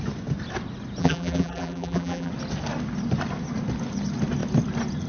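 Hoofbeats of a show-jumping horse cantering on grass turf, coming as uneven dull strikes, with a louder strike about a second in and another near the end.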